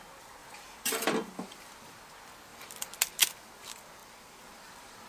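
Metal spatula and wooden block clattering against the crepe griddle: one loud clatter with a brief ringing about a second in, then a few sharp clicks about two seconds later.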